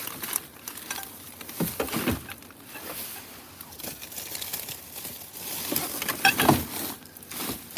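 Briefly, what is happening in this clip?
White plastic bags rustling as clothing is stuffed into them and loaded into a car, with several sharp knocks and thumps scattered through.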